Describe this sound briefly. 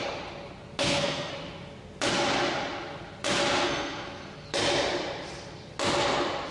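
Forearm strikes on a 'Kamerton Shilova' tuning-fork makiwara, a forearm-conditioning drill.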